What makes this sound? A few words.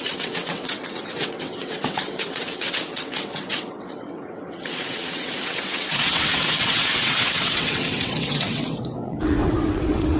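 birds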